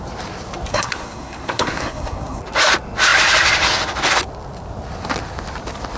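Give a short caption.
A few small clicks and knocks from handling a large-format camera.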